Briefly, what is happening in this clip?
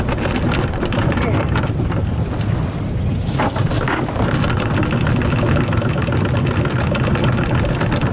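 Anchor chain clattering steadily as it is hauled in over the sailboat's bow to raise the anchor.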